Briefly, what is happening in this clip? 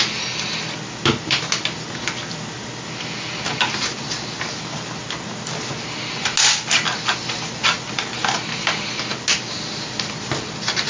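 Plastic screen bezel of a Dell Latitude 3540 laptop being pried off with a pry tool: scattered sharp clicks and snaps as its clips come loose.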